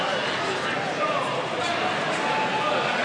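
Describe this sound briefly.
Many overlapping voices of spectators and coaches chattering in a large hall.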